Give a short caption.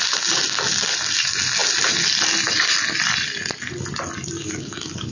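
A tempering of curry leaves, mustard seeds and dried red chilli sizzling and crackling in hot oil in a small pan.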